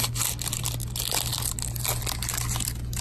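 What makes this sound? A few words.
card pack wrapper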